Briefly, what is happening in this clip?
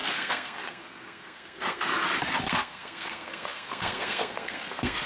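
Irregular rustling and scraping of clothing and boots against sandstone, with a few soft thumps, as a person clambers through a narrow cave passage.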